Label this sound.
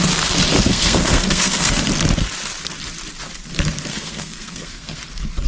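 footsteps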